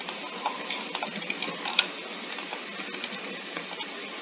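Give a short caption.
Scattered light clicks and taps of a computer mouse and keyboard over a steady background hiss.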